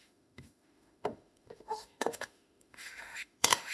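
A fork stirring dough in a stainless steel bowl: scattered clinks and scrapes of metal on metal, starting about a second in, the sharpest pair of clinks near the end.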